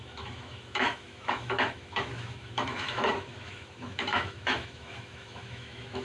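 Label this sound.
spatula stirring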